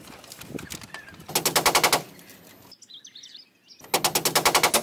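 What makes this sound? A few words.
bamboo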